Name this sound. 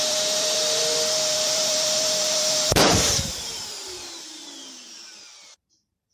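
balloon pump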